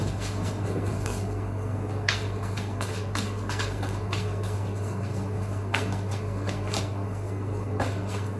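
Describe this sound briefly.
A deck of tarot cards being hand-shuffled, the cards clicking and slapping against each other in irregular runs.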